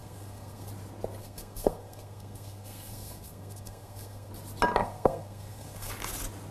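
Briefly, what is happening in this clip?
Wooden rolling pin rolling out pizza dough on a floured board: faint rubbing with a few light knocks, over a low steady hum.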